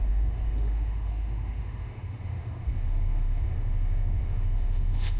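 A steady low rumble throughout. Near the end come a few short crunching clicks as a dog starts chewing a Twizzler.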